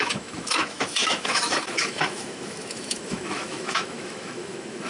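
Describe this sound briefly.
Irregular small metal clicks and clinks as a steel wire cable and its fittings are worked onto a cast-iron sewing-machine foot pedal with a hand tool.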